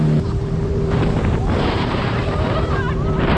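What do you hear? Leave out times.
Speedboat engine running at speed with a steady drone, with water and wind rushing past.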